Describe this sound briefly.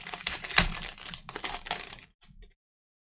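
Plastic or foil trading-card pack wrappers being torn open and crinkled by hand, in a run of rustling bursts with short pauses between them.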